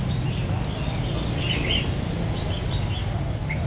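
A chorus of caged red-whiskered bulbuls calling: rapid short falling chirps, with a few louder calls about two seconds in and again near the end, over a steady low rumble.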